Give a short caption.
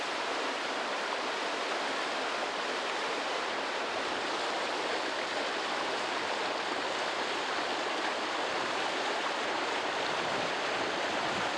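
Steady rushing of river water falling and flowing over rocks, an even unbroken wash of sound.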